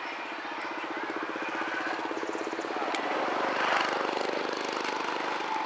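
A motor with a fast, even pulse passing by, growing louder to a peak about four seconds in and then fading.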